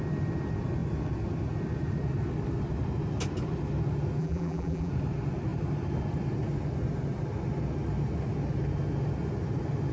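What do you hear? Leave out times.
Cabin noise of a Cessna Citation Sovereign climbing after takeoff: a steady rush of airflow over a low drone from its two Pratt & Whitney Canada PW306C turbofans.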